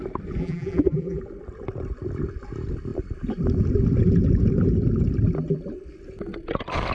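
Muffled underwater sound of a swimmer moving through pool water, with bubbling and scattered clicks over a steady low hum, loudest about halfway through. Near the end it gives way to brighter splashing at the surface.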